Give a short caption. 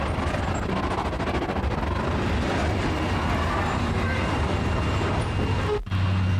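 Loaded ballast hopper cars rolling past close by, with wheel and rail clatter and clicks. After a cut comes a steady low hum from the receding train.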